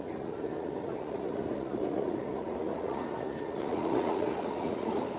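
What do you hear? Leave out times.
Steady interior running noise of a Kawasaki Heavy Industries C151 metro train travelling at speed.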